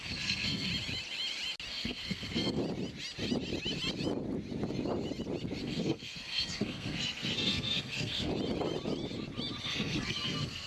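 Birds chirping and calling over and over, above a loud, irregular low rumble that swells and fades every second or two.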